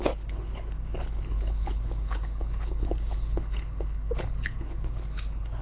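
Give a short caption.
A person biting and chewing peeled shrimp off a skewer, with wet mouth clicks throughout and several louder bites scattered through.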